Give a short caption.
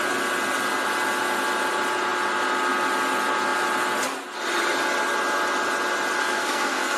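Machine spindle turning a 5 mm twist drill deep into a metal bar, a steady running whine from the machine and the cut.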